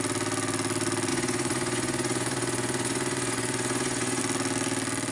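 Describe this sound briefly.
Miniature live-steam engine fed by a small vertical boiler, started by flicking its flywheel by hand.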